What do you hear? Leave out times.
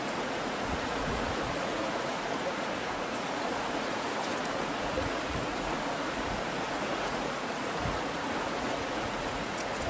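Steady rush of river water.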